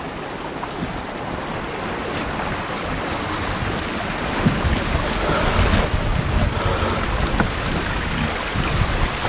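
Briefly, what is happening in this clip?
Wind buffeting the microphone over water rushing and splashing along the hull of a J/80 sailboat under way.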